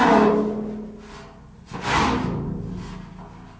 contact mic on metal shelf
contact-mic, industrial, metal, scrape